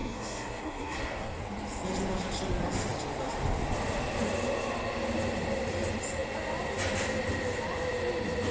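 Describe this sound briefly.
Tokyo Metro 16000 series electric train pulling into an underground platform and braking. A steadily falling whine from its traction motors drops in pitch as it slows, over a loud rumble of wheels with scattered clicks from the rail joints.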